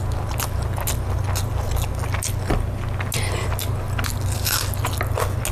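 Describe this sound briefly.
Close-miked chewing of big mouthfuls of rice and curry, with many irregular wet mouth clicks, over a steady low hum.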